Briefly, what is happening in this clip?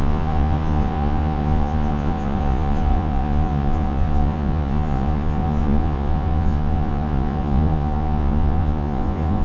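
Steady low road and engine rumble of a car driving.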